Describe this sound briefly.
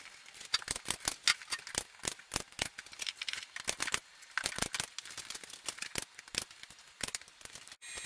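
Hand-squeezed staple gun firing again and again at an irregular pace, sharp clacking snaps as staples are driven through a vinyl seat cover into a plastic seat base.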